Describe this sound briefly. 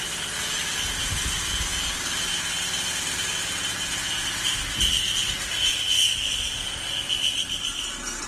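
Carlton radial drill press running with a steady high whine.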